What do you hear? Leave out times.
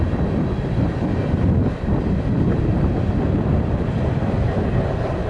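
Empty coal hopper cars of a freight train rolling past on the rails, a steady noise of wheels and cars.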